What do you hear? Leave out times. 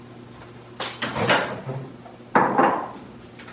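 Knocks and clunks of a microwave door being opened and shut as a glass bowl is put inside.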